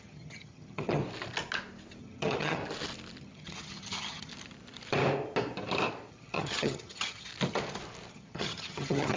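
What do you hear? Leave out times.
Plastic and metal parts of a cordless lawn trimmer kit being taken from the box and set down one after another on a table: a run of separate knocks and thunks, mixed with the rustle of parts in plastic bags.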